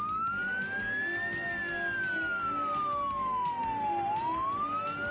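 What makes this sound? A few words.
siren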